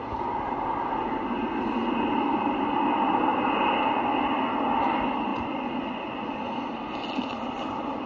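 Jet engines of a regional jet moving along a distant runway: a steady rushing noise with a whine in it that swells to its loudest about halfway through and then eases. Heard played back through a screen's speaker.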